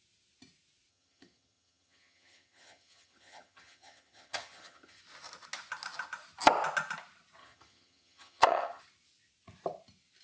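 Chef's knife cutting the rind off a butternut squash on a wooden cutting board: scraping, slicing strokes through the hard skin, broken by a few sharp knocks of the knife on the board, the loudest about six and a half seconds in.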